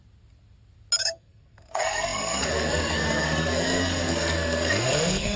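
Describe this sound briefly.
Blade 350 QX quadcopter's electric motors and propellers: after two brief loud bursts.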